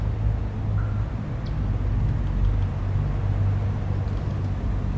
San Martin, Tacna, Peru - No Church bells
Crossing the border between Chile and Peru by night, arriving early in Tacna. Passing my time at the square in front of the church, recording the morning - a city waking up.
7 January 2018, ~06:00